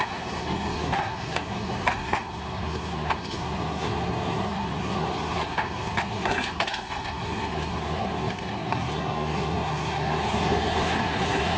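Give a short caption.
Mini excavator's diesel engine running steadily, with repeated clanks and knocks from the machine working and tracking over the cut ground.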